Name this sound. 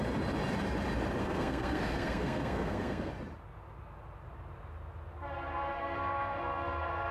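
train horn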